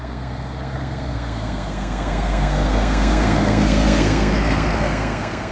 Soundscapes > Urban
Bus driving by recorded on an iPhone in an urban area.Bus driving by recorded on an iPhone in an urban area.